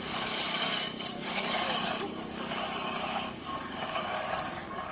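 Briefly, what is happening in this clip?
Metal-tined rakes drawn through a layer of paddy rice grain spread to dry on concrete.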